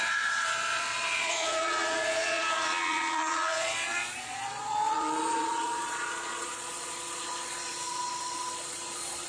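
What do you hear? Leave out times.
13-inch Ridgid benchtop thickness planer running with a high motor whine as a rough old board feeds through. The pitch sags while the cutterhead is under load and climbs back as the board clears.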